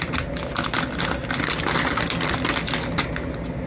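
Plastic toy packaging being handled and opened by hand: a quick run of small clicks and crinkles that thins out near the end.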